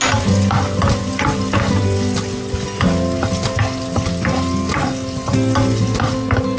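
Diced bacon and garlic cloves sizzling gently in olive oil in a nonstick frying pan over low heat, with frequent sharp ticks and taps as a wooden spoon stirs them.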